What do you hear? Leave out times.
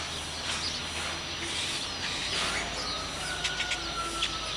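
Birds chirping and calling in a dawn chorus, short scattered chirps and whistles, some sliding in pitch, over a steady background hiss of the town.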